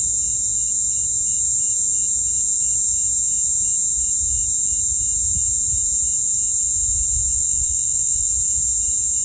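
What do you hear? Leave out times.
Night chorus of cicadas: a steady, high-pitched, unbroken buzz, with a fainter finely pulsing trill beneath it. An uneven low rumble sits under the chorus.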